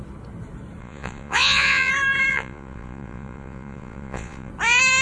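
A cat letting out two long, even-pitched meows about three seconds apart, each just after a faint tap.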